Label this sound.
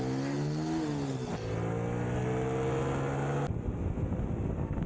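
motorcycle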